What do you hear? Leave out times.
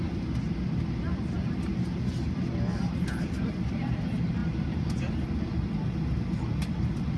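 Cabin noise of a Boeing 737-800 taxiing: a steady low rumble from its CFM56 jet engines at taxi power, heard from inside the cabin over the wing.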